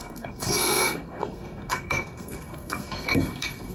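Metal fork clinking and scraping against a glass bowl of noodles during eating: a short scrape about a second in, then several sharp clicks.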